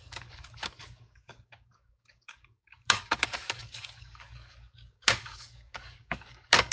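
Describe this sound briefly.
Plastic clips of a laptop's bottom cover snapping loose one after another as a plastic pick and spudger pry around the edge: irregular sharp clicks and snaps, with scraping and handling rustle between them.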